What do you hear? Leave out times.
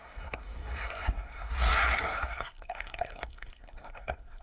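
Underwater sound picked up by a diver's camera: water rushing and gurgling over the microphone in several loud bursts, with sharp knocks and scrapes in between.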